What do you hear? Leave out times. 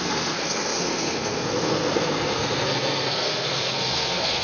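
Jet engines of Air Force One, a Boeing 747-based VC-25A with four turbofans, running as it comes in to land.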